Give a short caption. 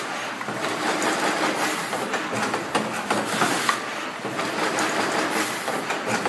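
Automatic double-ended flat ribbon cable crimping machine running: a busy, continuous clatter of sharp mechanical clicks and knocks over a steady machine hum.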